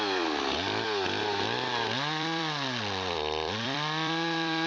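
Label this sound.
chainsaw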